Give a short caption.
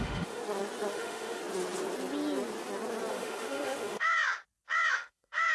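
A low rumbling noise.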